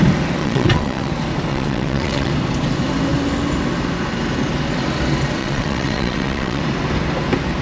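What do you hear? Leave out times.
Car driving along a street: steady road and engine noise.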